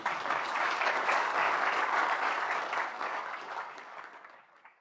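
Audience applauding, swelling quickly at the start and dying away near the end.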